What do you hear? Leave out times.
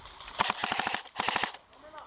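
Airsoft electric rifles firing about six short full-auto bursts, each a rapid rattle of shots.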